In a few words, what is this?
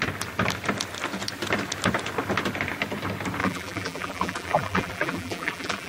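tapping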